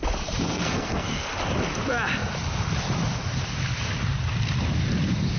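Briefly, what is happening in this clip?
Strong wind buffeting an action camera's microphone as a kiteboard planes fast over choppy water, with the hiss of spray underneath.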